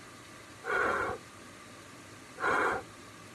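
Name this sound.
blowing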